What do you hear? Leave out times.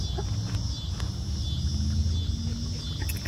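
Flock of young hens foraging in grass.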